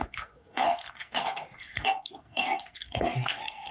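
Wooden spoon stirring and scooping soft, moist rice in a large bowl, scraping and knocking against the bowl in short strokes about every half second.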